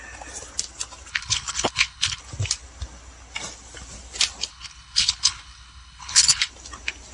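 A puppy's claws clicking on a hard laminate floor as it moves about: faint, irregular ticks, the loudest a little past the middle.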